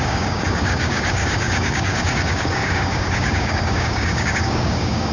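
Watercolour brush scrubbing paint onto paper in quick, faint back-and-forth strokes, with a short click near the end.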